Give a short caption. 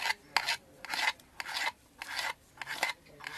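Small knife slicing a cucumber on a stainless steel plate.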